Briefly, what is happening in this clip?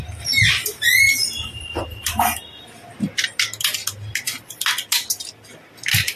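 Irregular clicks, taps and light scrapes of a smartphone being handled and pried apart by hand: plastic pry tool, frame and display parts knocking and snapping against each other and the bench.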